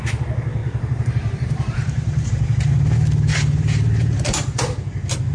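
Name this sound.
van engine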